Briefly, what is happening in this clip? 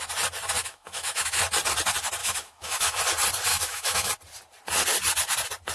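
Drawing pencil scratching quickly over sketchbook paper in runs of dense back-and-forth strokes.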